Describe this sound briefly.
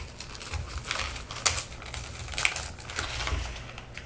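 Plastic toy packaging being crinkled and torn open by hand: a steady run of irregular crackles with a few sharper snaps.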